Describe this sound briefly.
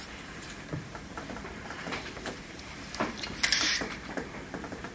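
Meeting-room background noise.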